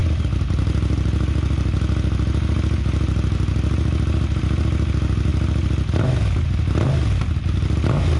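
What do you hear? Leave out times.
KTM 790 Duke's parallel-twin engine idling loud and open with its stock silencer removed.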